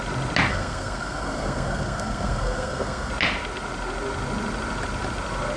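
Two sharp finger snaps, about three seconds apart, setting off a sound-activated SCR clap switch.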